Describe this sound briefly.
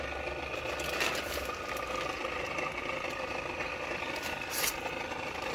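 A compressor running steadily with a low hum and an even whine, broken by a few brief rustles or knocks.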